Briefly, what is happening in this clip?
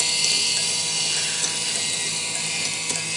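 Battery-powered DM13-1 inline four-cylinder model engine running under its motor: a steady mechanical whir from its turning crank, pistons and belt-driven pulleys.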